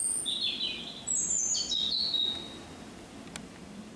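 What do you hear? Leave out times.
A songbird singing.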